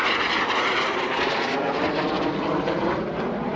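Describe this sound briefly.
Jet noise from a Red Arrows BAE Hawk T1's Adour turbofan as the aircraft flies past.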